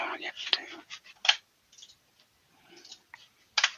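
A soft breathy murmur in the first second, then a handful of faint, sharp clicks spread through the quiet, the clearest about one and a half seconds in and near the end.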